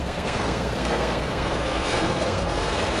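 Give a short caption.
Volcanic eruption's lava fountain.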